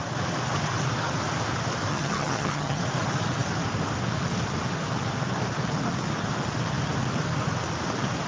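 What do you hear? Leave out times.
Road traffic driving through floodwater on a city street: a steady wash of splashing, rushing water mixed with engine and tyre noise.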